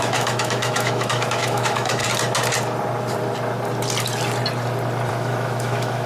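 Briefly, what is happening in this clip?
Wire whisk beating runny donut batter in a large steel bowl: liquid sloshing.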